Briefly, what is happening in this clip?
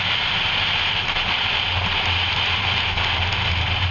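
A 2014 Ford Focus ST's turbocharged four-cylinder engine droning at track speed, heard from inside the cabin under a loud hiss of wet-road spray and heavy rain.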